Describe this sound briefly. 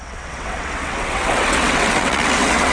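Electric train crossing a steel truss railway bridge, its wheels clattering over the rail joints and the bridge deck.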